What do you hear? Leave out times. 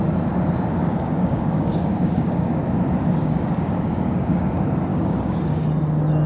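Ship engines droning on the water.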